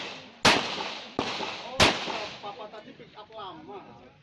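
Glock pistol firing five shots in a string: four about three-quarters of a second apart, then a pause of about two and a half seconds before the fifth. Each shot cracks sharply and leaves a short echo.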